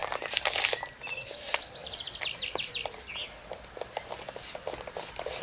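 Granulated sugar being poured from a plastic sugar bag into a plastic drum of cherries, heard as faint crinkling and scattered crackles. A bird chirps a quick series about two seconds in.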